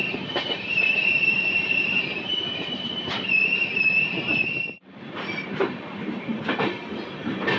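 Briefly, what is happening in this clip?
Passenger express train running on the rails, with rumble and frequent clicks from the wheels, and a loud, high, wavering metallic squeal from its running gear.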